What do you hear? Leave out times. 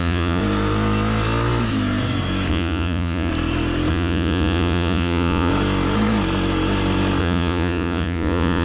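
Honda CRF250F dirt bike's single-cylinder four-stroke engine pulling up a rocky trail climb, its pitch rising and falling over and over as the throttle is worked on and off.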